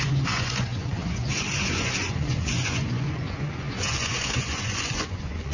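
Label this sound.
arc welding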